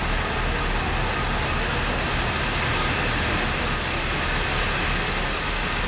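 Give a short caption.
A 1986 KME/Darley fire engine's engine idling steadily in the station bay.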